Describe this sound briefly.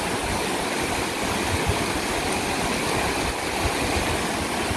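Rushing floodwater: a steady, even noise of moving water.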